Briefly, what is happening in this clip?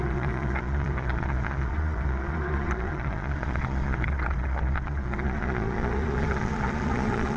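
Dirt-track race car's engine running hard, heard from inside the cabin over rumbling tyre and wind noise, its pitch wavering gently up and down with the throttle through the laps.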